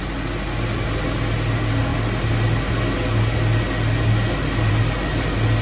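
Steady hum and hiss of a workshop ventilation fan running, with a low drone that swells and dips a few times a second.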